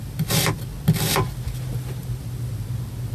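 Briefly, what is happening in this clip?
Kitchen knife slicing through balls of kinetic sand.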